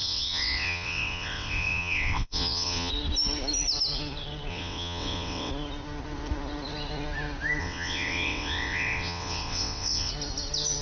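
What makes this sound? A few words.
bird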